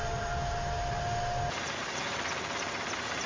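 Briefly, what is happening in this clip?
Mi-24 attack helicopters in flight: the thudding of the main rotor over the whine of their twin turboshaft engines, in several clips with sudden changes in loudness between them.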